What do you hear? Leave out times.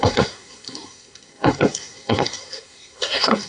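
Close-up eating sounds of rice and dal eaten by hand: a scattering of short, wet smacks and clicks from mouths and fingers, several coming in quick pairs.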